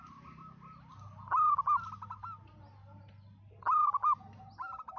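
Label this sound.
dove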